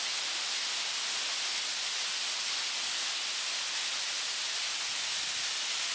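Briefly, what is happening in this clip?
Waterfall pouring in two streams down a rock cliff: a steady, even rushing hiss of falling water, heavy in the highs with little bass.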